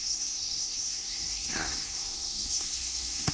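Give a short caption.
Steady outdoor insect chorus, an even high-pitched buzz.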